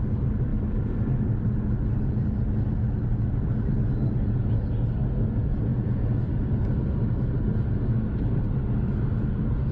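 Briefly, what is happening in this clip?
Car cabin at highway speed.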